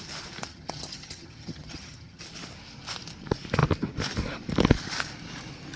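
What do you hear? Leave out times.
Footsteps crunching through dry leaf litter and brush.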